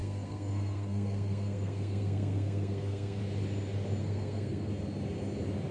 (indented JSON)
{
  "title": "Charleroi, Belgium - Industrial soundscape",
  "date": "2018-08-11 11:40:00",
  "description": "Industrial soundscape near the Thy-Marcinelle wire drawing factory.\n0:26 - Electric arc furnace reduce the scrap to cast iron.\n12:19 - Pure oxygen is injected in the Bessemer converter, it's a treatment of molten metal sulfides to produce steel and slag.\n19:58 - Unloading the scrap of the ELAN from LEMMER (nl) IMO 244620898.\n28:04 - Again the electric furnace.\n47:33 - Again the Bessemer converter.\nGood luck for the listening. Only one reassuring word : there's no neighborhood.",
  "latitude": "50.41",
  "longitude": "4.43",
  "altitude": "101",
  "timezone": "GMT+1"
}